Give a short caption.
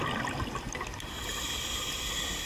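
A scuba diver breathing through a regulator underwater.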